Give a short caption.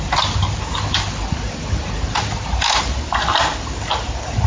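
Plastic toy forklift and small wooden blocks being handled on a plastic toy truck's flatbed: irregular light clicks and knocks of plastic and wood, a few louder taps among them.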